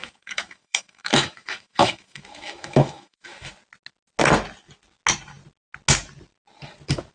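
Scattered short clicks and light knocks of small plastic electrical parts being handled and set down on a tabletop: a bulb holder, wire and a two-pin plug, with a glass bulb brought to the holder near the end. About a dozen separate taps, the strongest about four and a half and six seconds in.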